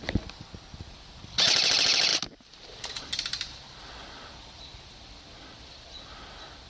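Airsoft rifle firing a loud rapid full-auto burst lasting under a second, followed about a second later by a shorter, quieter burst. A couple of sharp knocks come just before.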